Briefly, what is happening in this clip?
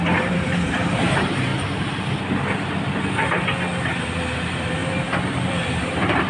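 XCMG XE215C crawler excavator's diesel engine running steadily.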